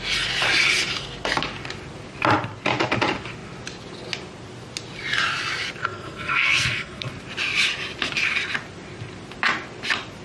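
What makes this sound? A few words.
food scraping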